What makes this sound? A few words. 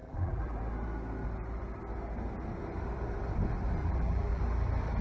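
outboard motor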